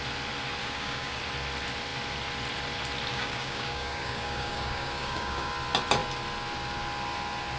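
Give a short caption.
A wok of liquid bubbling at a hard, steady boil over a commercial gas burner, with the burner's steady low hum underneath.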